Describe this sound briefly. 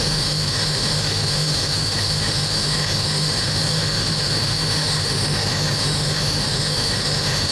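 Microlight aircraft engine and propeller running at a constant speed: a loud, even drone with a steady high whine above it.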